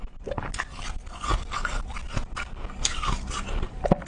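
Mouth biting into and chewing a big lump of fluffy shaved ice, an irregular run of sharp, crisp crunches several times a second.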